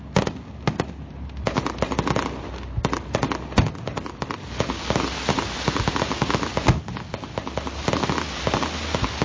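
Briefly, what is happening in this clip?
Fireworks display.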